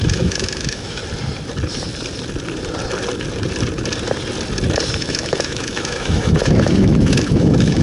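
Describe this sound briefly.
Mountain bike rolling over a dirt and gravel trail, its tyres running on loose stones with scattered clicks and rattles from the bike.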